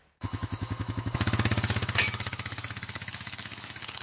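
Small ATV engine running with a fast pulsing beat as the quad passes close by. It starts suddenly, swells, then fades, with a sharp clack about two seconds in.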